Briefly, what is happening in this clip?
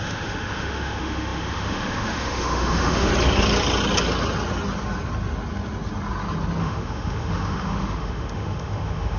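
Small box truck driving past on a narrow street.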